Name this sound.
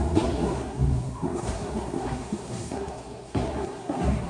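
footsteps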